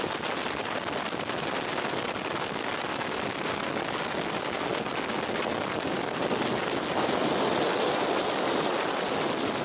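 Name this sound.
wind noise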